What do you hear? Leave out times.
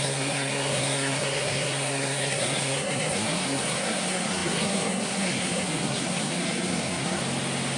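Steady drone and hum of a stationary C151 train's air-conditioning and on-board equipment while it stands at a station with its doors open.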